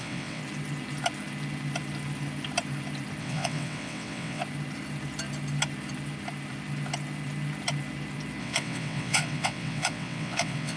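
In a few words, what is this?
knife on plate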